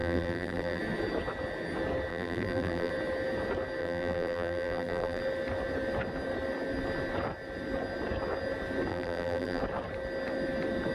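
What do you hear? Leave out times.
Siemens SWT-2.3 wind turbine's nacelle machinery running at close to full power: a loud, steady drone with several high, constant whining tones over a rough rumble.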